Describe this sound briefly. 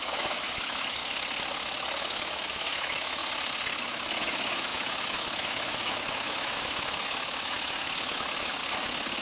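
Diesel-driven Musmax wood chipper chipping brushwood and branches: a loud, dense grinding noise over the engine's steady drone.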